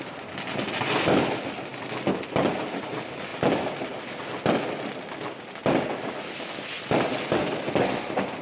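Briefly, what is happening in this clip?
Fireworks going off without pause: a dense run of sharp bangs from bursting rockets and firecrackers, with stretches of crackling in between.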